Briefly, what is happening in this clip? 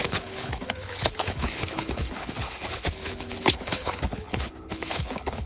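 Bubble wrap crinkling and rustling as it is pulled off a cardboard model-wagon box, with many short irregular crackles.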